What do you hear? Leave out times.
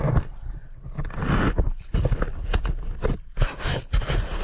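Choppy lake water sloshing and splashing against a mask-mounted camera as it dips in and out of the surface, with dense crackling and a low rumble throughout.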